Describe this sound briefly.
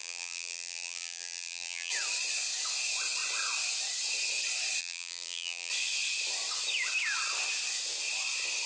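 Forest ambience: a steady, high insect drone.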